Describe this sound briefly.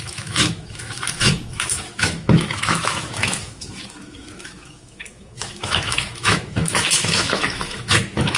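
Clear slime being squished and worked by hand, giving a dense run of sticky pops and crackles.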